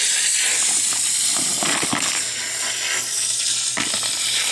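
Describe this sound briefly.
Garden-hose spray wand hissing steadily as it jets water onto the condenser coil fins, rinsing the dirt out.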